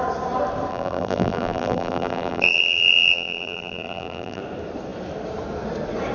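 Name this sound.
whistle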